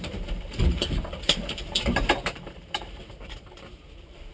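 Scattered sharp clicks and knocks of equipment being handled inside a stopped rally car's cabin, over a faint low rumble.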